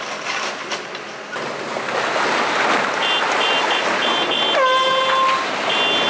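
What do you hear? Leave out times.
Hitachi excavator's diesel engine running steadily at high revs while it works. Later it gives way to loud, irregular crashing and rumbling as the brick walls and roof come down.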